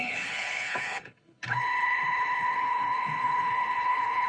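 Kodak Instant Dock dye-sublimation photo printer running its paper-feed motor during the yellow colour pass. A whine that wavers in pitch for about a second and a half breaks off briefly, then settles into a steady high-pitched whine.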